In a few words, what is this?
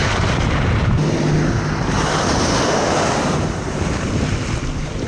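ocean waves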